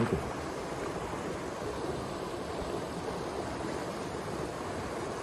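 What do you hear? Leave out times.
Steady rushing noise with a few faint clicks.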